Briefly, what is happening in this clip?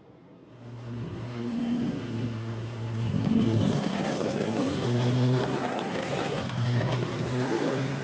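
O-scale model trams running on the layout: the small electric motors whir with a steady low hum over the running noise.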